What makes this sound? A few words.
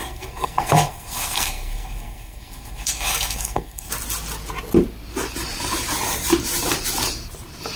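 cardboard rubbing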